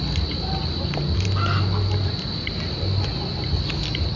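Cooked river prawn shell cracking and crackling in a few sharp clicks as it is peeled apart by hand, over a steady high insect drone and a low hum.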